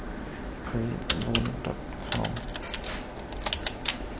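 Typing on a computer keyboard: separate, irregular key clicks, several in quick succession in the second half.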